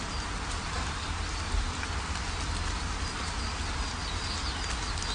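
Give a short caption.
Fish sizzling on a grill: a steady crackling hiss with scattered small pops, and a faint high chirping throughout.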